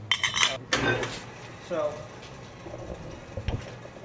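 Spun copper bowl and steel spinning chuck clinking together as they are handled, a quick run of sharp metallic clinks under a second in. A dull knock follows near the end.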